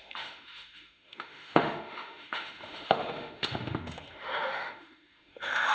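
Irregular knocks, clicks and short scrapes of dishes and a baking tray being handled on a kitchen countertop, with a longer scraping stretch near the end.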